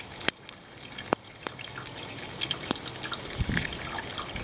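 Water dripping: scattered sharp drips at irregular intervals, with low thumps about three and a half seconds in and again near the end.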